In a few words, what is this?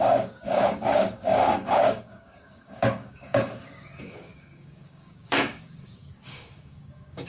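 wooden jig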